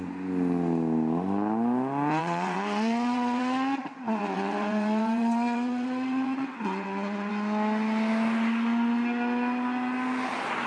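Honda Civic Type R FN2's four-cylinder engine, breathing through a Martelius exhaust and Tegiwa manifold, accelerating hard. The revs drop for a moment, then the pitch climbs steadily with two quick upshifts, about three and a half and six and a half seconds in, before the sound fades away near the end.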